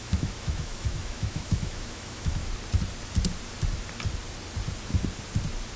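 Computer keyboard keystrokes, heard as dull, low thuds at an irregular typing pace of a few a second, with a faint click now and then.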